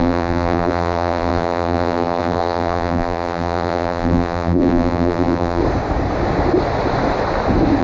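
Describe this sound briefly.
Wind rumbling on the microphone in irregular gusts over small waves lapping on a saltwater shore.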